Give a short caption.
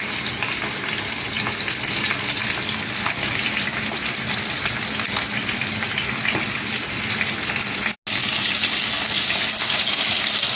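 Whole bisugo (threadfin bream) frying in hot oil in a pan: a steady crackling sizzle.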